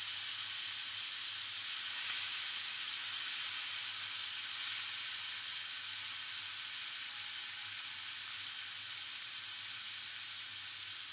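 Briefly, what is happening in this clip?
Marinated chicken pieces sizzling in a very hot frying pan: a steady frying hiss that slowly eases off.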